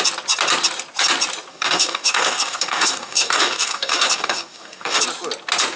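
Metal clicking in quick bursts, about one burst a second, from hand work on a disassembled tractor gearbox.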